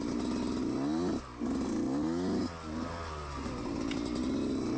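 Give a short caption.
Yamaha YZ125X two-stroke dirt bike engine revving in short bursts. The pitch climbs.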